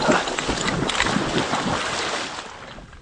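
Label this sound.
shotgun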